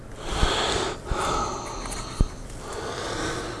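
A person breathing close to the microphone in two long, soft breaths, with a few faint clicks.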